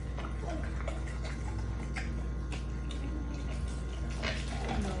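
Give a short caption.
Dog shifting and moving about on a vinyl floor over a raw chicken: scattered small clicks and soft mouth noises over a steady low hum.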